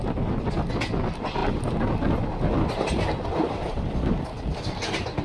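Passenger express train running at speed, heard from on board: a steady loud rumble with irregular clicking and clattering from the wheels on the rails.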